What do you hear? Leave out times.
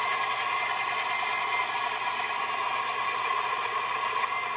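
A sound decoder's recorded ALCo 244 diesel prime mover idling through a model locomotive's small speakers: a steady buzzy engine hum that slowly gets quieter.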